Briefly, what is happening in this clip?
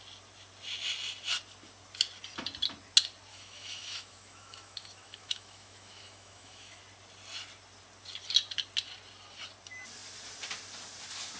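Y-shaped vegetable peeler scraping the skin off a kiwi fruit in short, irregular strokes, with light clicks and scrapes.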